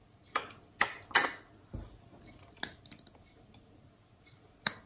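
A plastic pipette and small plastic beaker being handled as red slime mixture is drawn up and squeezed out into a tub of setting solution: about half a dozen short, soft clicks and squishes, spread apart.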